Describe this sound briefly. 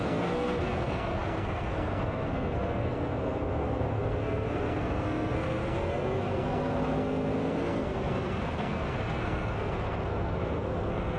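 Dirt late model V8 race engine running hard on track.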